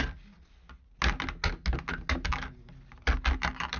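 Quick runs of sharp taps and knocks on a tabletop, with a short lull about a second in.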